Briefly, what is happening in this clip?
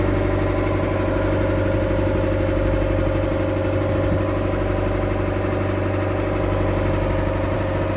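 A boat's engine running steadily at a constant speed while the boat is underway across the water.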